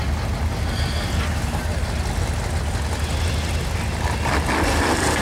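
Engines of several rear-wheel-drive ice race cars running over a steady low rumble, growing louder about four seconds in as the pack comes close.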